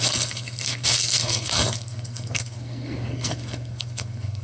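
Plastic packaging being handled by hand: crinkling and rustling with a few sharp clicks over the first two seconds, then only a few faint ticks over a low steady hum.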